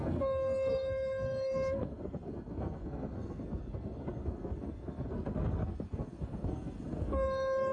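Train horn sounding two steady single-pitched blasts, each about a second and a half long and some six seconds apart, over the steady rumble of the moving train.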